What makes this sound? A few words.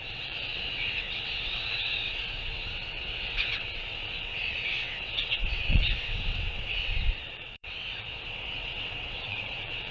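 wind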